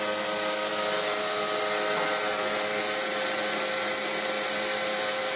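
Terco CNC 45 milling machine cutting aluminium: the spindle and end mill make a steady, loud whine over a constant hiss, with no change in load.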